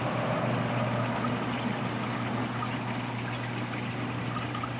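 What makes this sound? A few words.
water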